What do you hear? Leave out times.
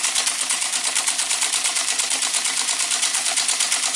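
Weeden No. 14 toy steam engine running steadily under steam.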